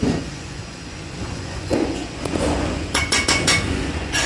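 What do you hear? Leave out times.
A steel brick trowel and fired clay bricks clinking and knocking as bricks are set and tapped down into mortar.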